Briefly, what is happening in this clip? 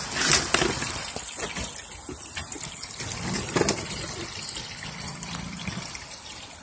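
Condensate water pouring steadily out of a PVC drain pipe and splashing onto wet ground, as water is pulled out of an overflowed secondary drain pan.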